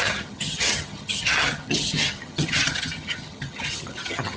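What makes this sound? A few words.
camera handling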